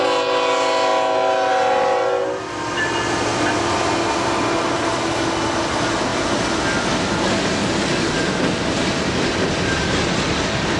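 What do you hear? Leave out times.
CN freight train's GE ET44AC lead locomotive sounding its horn as the train approaches and passes.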